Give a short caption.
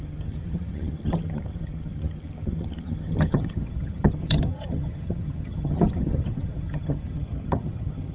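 Knocks and bumps on a plastic fishing kayak's deck and hull, with a low rumble, as a caught octopus is handled aboard.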